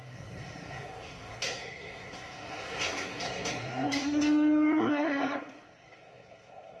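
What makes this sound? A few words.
cow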